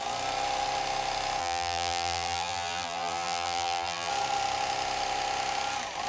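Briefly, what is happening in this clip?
Electric fillet knife running with a steady buzz while cutting a fillet from a panfish along the backbone.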